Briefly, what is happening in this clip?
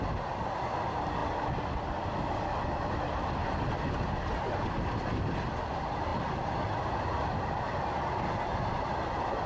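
Loaded freight train of open steel box wagons rolling past close by: a steady, continuous rumble and clatter of wheels running on the rails.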